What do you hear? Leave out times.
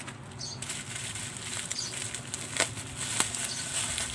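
Bubble wrap rustling and crinkling as it is handled and unwrapped.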